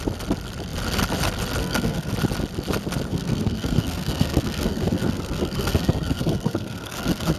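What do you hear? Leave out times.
Eglide electric skateboard rolling along pavement, heard from a camera on its deck: a steady rumble of the wheels on asphalt.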